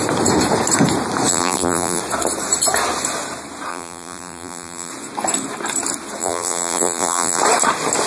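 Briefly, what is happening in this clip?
A yellow Labrador puppy scuffling and trotting in snow with a stick in its mouth: irregular crunching paw steps and the stick scraping and snapping against the snow.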